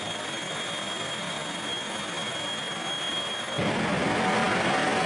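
Jet engine of a jet-powered drag truck running with its exhaust aflame: a steady high whine over a loud rushing noise, which swells louder and rougher about three and a half seconds in as the engine is run up and a cloud of smoke bursts out.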